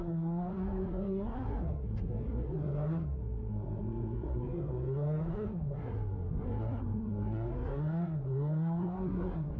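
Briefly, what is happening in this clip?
Turbocharged Nissan Silvia S15 engine heard from inside the cabin, revving up and dropping back over and over as it is driven hard through a drift run.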